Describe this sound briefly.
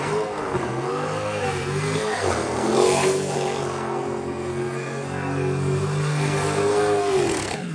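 A car doing burnout donuts.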